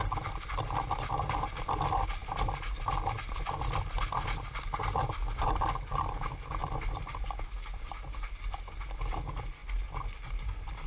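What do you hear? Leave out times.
Footsteps of a paintball player jogging over a woodland trail and grass, with the marker and gear jostling in a steady beat of thuds.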